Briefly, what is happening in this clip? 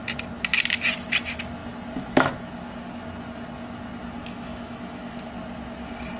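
Thin steel wire and needle-nose pliers being handled: scattered light metallic clicks, taps and scrapes as the wire is bent.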